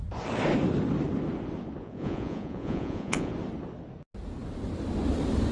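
Special-effect missile sound: a rushing roar that keeps up through the whole stretch, with a single sharp tick midway, a sudden dropout about three-quarters of the way through, then the roar swelling again as the missile comes in.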